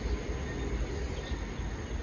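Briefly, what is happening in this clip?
Outdoor ambience: wind rumbling on the microphone, with a thin, steady high-pitched insect drone.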